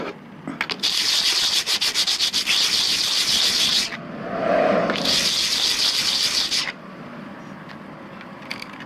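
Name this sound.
sanding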